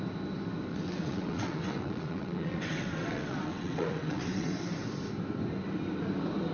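Paint filling machinery running: a steady mechanical hum and rumble, with a few short clicks and a brief hiss about halfway through.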